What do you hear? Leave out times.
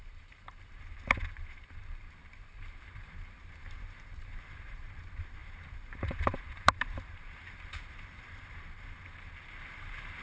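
Mountain bike descending a dirt singletrack at speed: steady low wind rumble on the microphone.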